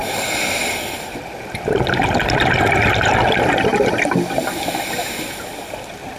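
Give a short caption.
A scuba diver breathing through a regulator underwater.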